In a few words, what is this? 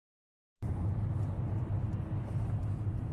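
car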